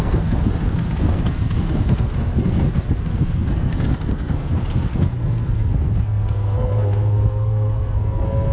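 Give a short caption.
Engine of a Mazda MX-5 NC with a 2.5-litre engine swap, heard from inside the open-top cabin while lapping a circuit.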